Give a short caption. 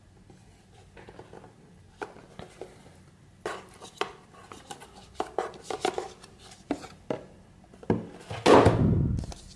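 Cardboard packaging handled by hand: scattered taps, clicks and rubbing scrapes from a rigid black Ray-Ban presentation box and its card sleeve.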